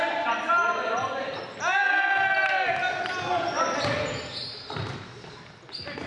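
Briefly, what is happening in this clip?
Pickup basketball game on a hardwood gym floor: the ball bouncing, sneakers squeaking in short sliding chirps, and players' voices calling out, all echoing in a large gym.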